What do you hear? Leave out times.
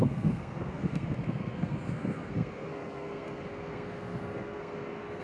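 Wind buffeting the microphone on a moving electric scooter, in uneven gusts.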